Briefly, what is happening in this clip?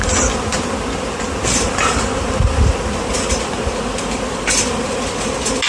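Honeybee swarm buzzing steadily.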